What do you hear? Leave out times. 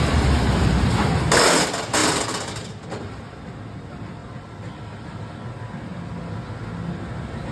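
Vekoma Boomerang steel shuttle roller coaster train rumbling along its track through the loop, with riders screaming. It goes quieter while the train is held up the spike.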